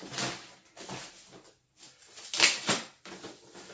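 Thin plastic bag rustling and crinkling as it is pulled off a computer, in several short bursts, the loudest a little past halfway.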